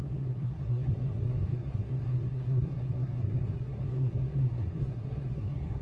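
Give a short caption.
Cabin running noise of a moving NI Railways Class 4000 (C4K) diesel multiple unit: a steady low rumble from the train underway on the rails.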